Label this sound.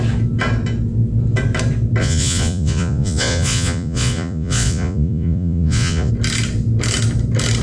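ratchet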